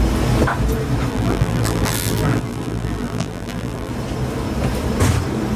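Steady low rumble of a submarine's onboard machinery and ventilation, with a few short knocks as a sailor climbs a metal ladder through a hatch.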